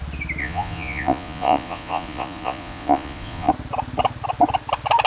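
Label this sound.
waterhen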